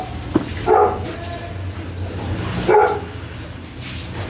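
Dog barking: two single short barks about two seconds apart, with a sharp click shortly before the first.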